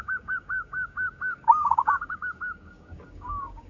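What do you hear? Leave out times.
Zebra dove (perkutut) cooing.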